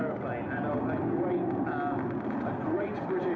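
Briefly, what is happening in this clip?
Hawker Hunter jet in flight, its Rolls-Royce Avon turbojet a steady, loud jet noise, with people's voices heard over it.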